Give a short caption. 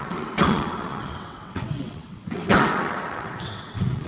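Squash rally.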